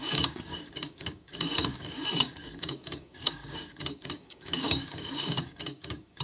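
A stepper motor turning a safe combination lock's dial, the lock's wheel pack clicking and ticking irregularly as the machine dials through test combinations, with a faint high motor whine under it.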